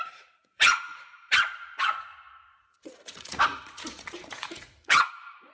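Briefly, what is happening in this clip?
West Highland Terrier barking sharply and repeatedly, high-pitched.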